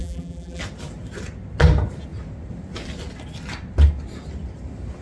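Hands kneading soft bread dough on a floured silicone mat: soft rubbing and squishing, with a sharp thump just under two seconds in and another about four seconds in as the dough hits the mat.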